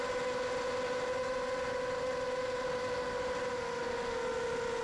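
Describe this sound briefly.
Multirotor FPV drone's electric motors and propellers running in flight, heard from the onboard camera: a steady high-pitched whine that dips and rises slightly in pitch a few times as the throttle changes.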